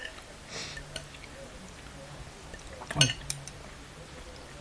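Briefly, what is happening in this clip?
Chewing and soft eating noises close to the microphone as chicken nuggets and wedge potatoes are eaten.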